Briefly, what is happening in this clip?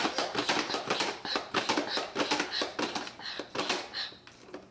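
The Big Blast dart blaster being pumped up to pressure.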